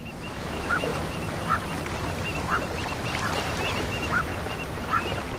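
Marsh ambience fading in. Short animal calls repeat about once a second over a steady, fast, high chirping chorus.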